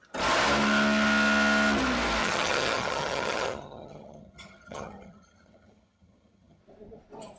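MAC 1400 concrete block machine's mould vibrators starting suddenly with a loud, harsh, steady buzz as the punch plate presses down to compact the concrete mix. The pitch sags slightly before the buzz cuts off about three and a half seconds in, leaving quieter clanks and a faint machine hum.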